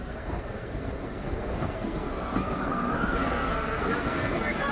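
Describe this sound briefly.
Wind buffeting the microphone on an open ferry deck over the steady low rumble of the ship's engines.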